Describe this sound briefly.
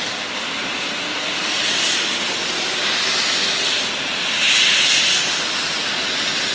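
Steam locomotive C61 20 hissing and exhausting steam as it moves slowly, a steady rushing noise with several louder surges.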